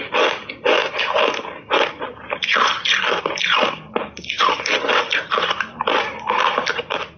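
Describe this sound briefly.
Ice coated in matcha green tea powder being bitten and chewed.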